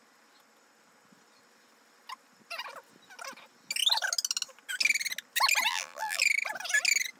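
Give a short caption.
High-pitched, squealing giggles.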